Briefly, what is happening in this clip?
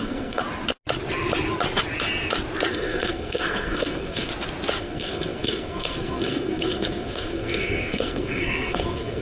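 Cleaver chopping shallots, chilies and green onions on a round wooden chopping board.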